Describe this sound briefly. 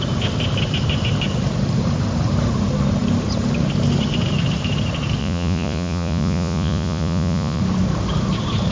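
Chorus of insects and frogs at a reedy pond: a steady high-pitched buzz.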